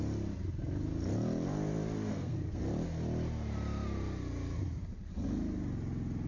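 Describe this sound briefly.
Kawasaki KVF 750 Brute Force quad's V-twin engine, heard from the saddle, revving up and down repeatedly while riding over sand mounds.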